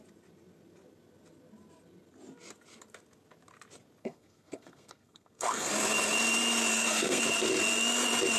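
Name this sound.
hand mixer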